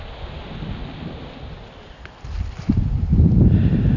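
Wind buffeting the camera microphone: a low, rough rumble that grows much stronger about three seconds in.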